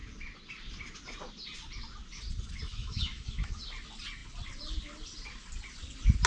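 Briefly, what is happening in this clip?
Small birds chirping outdoors over a low background rumble.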